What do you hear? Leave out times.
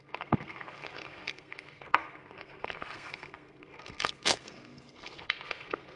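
Wooden spoon stirring a thick cornmeal batter in a bowl by hand: irregular scraping and squishing, with sharp knocks and clicks of the spoon against the bowl several times.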